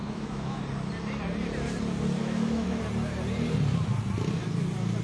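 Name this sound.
vehicle engine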